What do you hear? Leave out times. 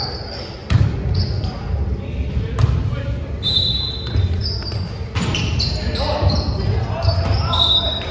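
Indoor volleyball rally sounds in an echoing gym: the ball struck again and again and hitting the floor.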